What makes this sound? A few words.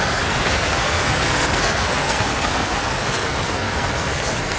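noise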